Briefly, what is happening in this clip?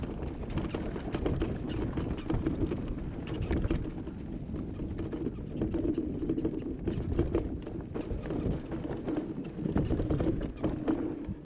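Mountain bike clattering over a rough dirt trail: tyres on dirt and stones, chain and frame knocking and rattling, with wind on the microphone.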